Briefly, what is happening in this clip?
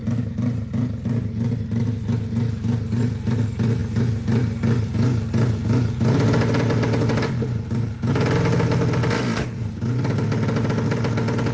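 Four-stroke drag-racing motorcycle engine running loud.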